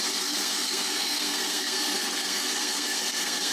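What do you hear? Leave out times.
Proxxon MBS 240/E benchtop band saw running steadily, its blade sawing through a solid copper rod kept wet by a trickle of water coolant.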